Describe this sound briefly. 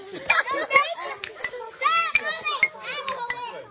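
Several young children talking and calling out over one another, their high-pitched voices overlapping.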